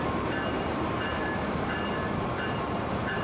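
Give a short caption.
MARC commuter train of Bombardier multilevel passenger cars rolling past on steel rails: a dense rumble with steady high-pitched wheel squeal and a faint regular clicking, slowly fading.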